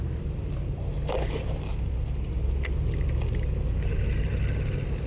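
A steady low rumble, with two sharp clicks about a second and a half and two and a half seconds in and a soft rustle later, from hands working a spinning reel.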